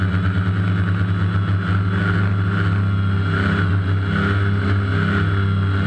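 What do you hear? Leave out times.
DJI Phantom quadcopter's electric motors and propellers in flight, picked up by the GoPro on board: a steady buzz with a high whine over it.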